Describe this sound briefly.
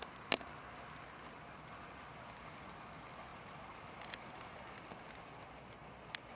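Hornby OO-gauge model locomotive and coaches running on the track.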